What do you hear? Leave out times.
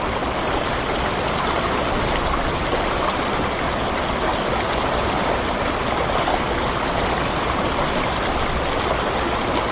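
Running water: a steady rushing noise.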